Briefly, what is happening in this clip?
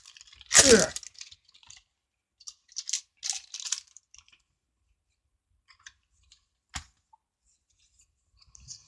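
Foil booster-pack wrappers crinkling and being torn open in short bursts.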